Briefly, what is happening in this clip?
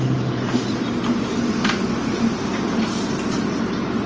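New Flyer D40LF diesel transit bus engine heard from inside the cabin, running at low speed.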